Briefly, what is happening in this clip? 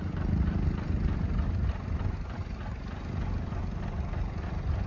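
Heavy diesel engine running steadily.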